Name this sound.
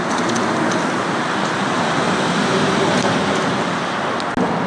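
spray paint can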